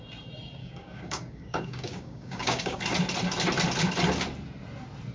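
Old black manual sewing machine stitching a folded hem in cotton sheeting: a few separate clicks as the fabric and hand wheel are handled, then, about halfway in, a run of rapid stitching for roughly two seconds that stops about a second before the end.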